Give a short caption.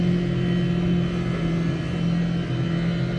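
A steady low mechanical hum, like a motor or engine running without change, with an even hiss over it.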